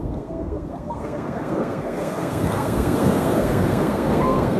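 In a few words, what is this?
ocean waves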